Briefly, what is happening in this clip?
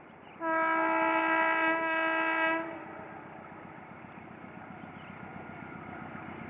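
Diesel locomotive horn of an approaching passenger train.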